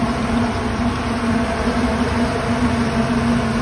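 Honey bee colony buzzing in a steady, even hum around a hive box. The bees are calm and starting to fan, calling in the rest of the colony.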